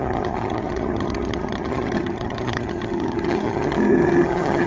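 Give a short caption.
Wind and road noise of a bicycle ridden along a tarmac lane, picked up by a handlebar-mounted phone, with scattered clicks and knocks from bumps.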